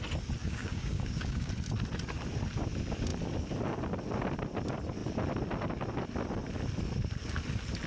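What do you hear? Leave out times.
Mountain bike riding fast down a dirt and gravel trail: wind buffeting the handlebar-mounted microphone over the crunch of knobby tyres.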